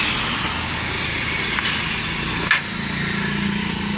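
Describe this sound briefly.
Steady road traffic rumble.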